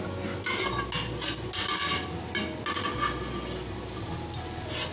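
Metal slotted spoon scraping and clinking against a steel pot, a flurry of clatters in the first three seconds and one more near the end.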